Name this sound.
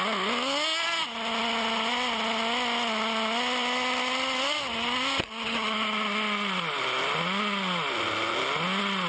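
RC car engine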